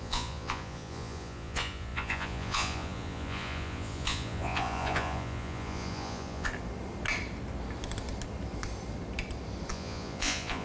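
Ratcheting torque wrench tightening steel flange bolts on a butterfly valve: irregular sharp clicks and light metal clinks, a few of them louder, over a steady low hum. The bolts are being brought up in a star pattern to the first third of their final torque.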